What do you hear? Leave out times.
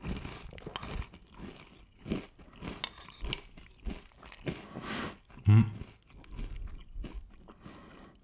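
Close-up chewing of crunchy muesli.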